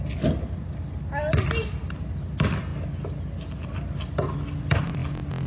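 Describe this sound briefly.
A basketball bouncing on an asphalt street.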